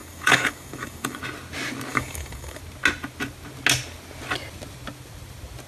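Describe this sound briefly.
Dremel cordless electric screwdriver driving in screws.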